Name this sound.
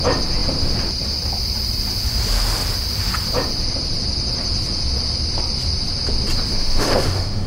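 cricket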